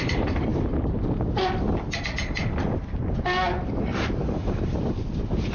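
A ratchet chain binder is cranked to tighten a tie-down chain. Each stroke of the handle gives a short squeaky metallic click, several times over a steady low rumble of wind on the microphone.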